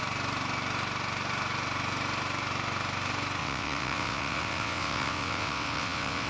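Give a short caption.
An engine running steadily at constant speed.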